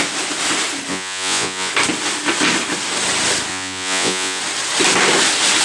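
Thin plastic bags crinkling and rustling as they are pulled open and rummaged through, with irregular crackles and a louder rustle a little over four seconds in.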